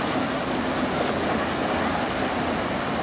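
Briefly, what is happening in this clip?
Steady rushing wash of choppy water with wind on the microphone and a low, even hum underneath.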